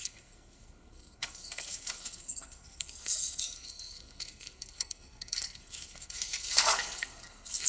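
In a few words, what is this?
broken glass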